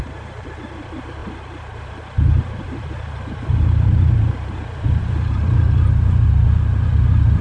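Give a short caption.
Motorcycle riding at road speed, heavy wind buffeting on the microphone over the engine.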